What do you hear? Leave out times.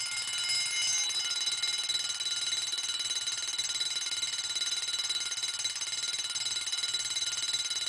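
Emdeko model 115-A wind-up heat-detector fire alarm bell, a 6½-inch gong, ringing steadily without a break, a loud bright metallic ring.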